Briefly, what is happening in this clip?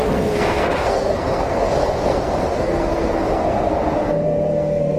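Yamaha R6 sportbike's inline-four engine running at highway speed under heavy wind noise.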